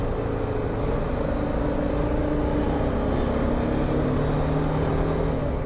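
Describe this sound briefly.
BMW G310 GS single-cylinder motorcycle engine running while riding in city traffic, its note rising and falling a little with speed, under steady wind noise on the microphone.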